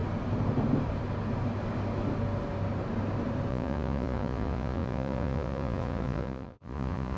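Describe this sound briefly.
JR Hokkaido 721 series electric train running, heard from inside the passenger car: a steady rumble and low hum.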